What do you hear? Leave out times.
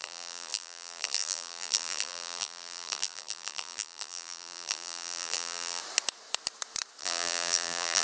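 Hatchet splitting a log into kindling on a wooden chopping block: a long string of sharp, irregular knocks and the clatter of split wood pieces.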